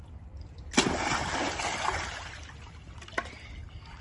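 A child dropping into the water of a shallow inflatable pool: one loud splash about a second in, then spray falling back and the water settling over the next second or so.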